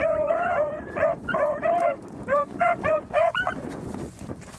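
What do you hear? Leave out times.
Beagles baying in short, pitched yelps.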